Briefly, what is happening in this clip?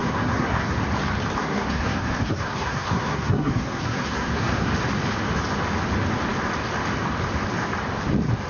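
Heavy downpour in a violent storm: a loud, steady, dense rush of rain falling on the street and buildings.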